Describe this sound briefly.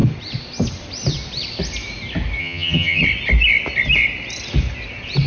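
Small birds chirping, many short rising-and-falling notes overlapping steadily. A few soft low thumps sound among them.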